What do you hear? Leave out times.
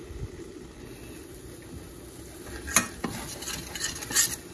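A utensil stirring and scraping scrambled eggs and shredded cheese in a stainless steel pot, with sharp clicks of the utensil against the pot.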